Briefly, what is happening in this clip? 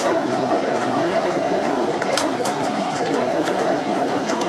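A steady background hum, even throughout, with a few faint light clicks scattered through it.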